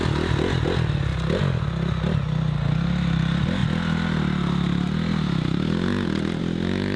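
Motocross bike engine running under throttle as the rider pulls away and rides off, the revs rising and falling and then climbing sharply near the end.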